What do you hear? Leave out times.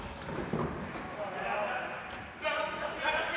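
Basketball game sounds in a large hall: a ball bouncing on the court amid indistinct voices of players and spectators.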